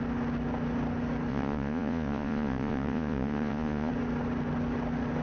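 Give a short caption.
Steady drone of a car's engine and tyres at highway speed, heard from inside the cabin, with a constant low hum. The audio is played at double speed, which raises its pitch.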